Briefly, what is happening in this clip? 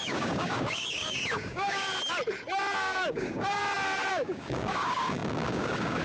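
A man and a woman screaming in fright on a thrill ride: a string of high, shrill drawn-out screams.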